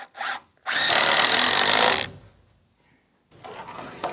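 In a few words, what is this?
cordless drill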